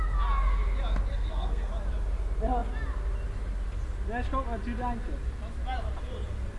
troisvierges, tennis court
At a tennis court. Two boys playing and then finishing their match. in the distance a train passing by.
Troisvierges, Tennisplatz
Auf dem Tennisplatz. Zwei Jungen spielen und beenden dann ihr Match. In der Ferne ein vorbeifahrender Zug.
Troisvierges, court de tennis
Sur un court de tennis. Deux garçons jouent et terminent leur partie ; au lointain on entend passer un train.
Project - Klangraum Our - topographic field recordings, sound objects and social ambiences
Troisvierges, Luxembourg